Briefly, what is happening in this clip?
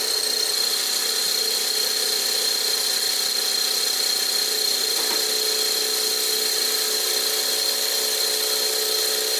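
A workshop power tool running steadily with a high-pitched whine.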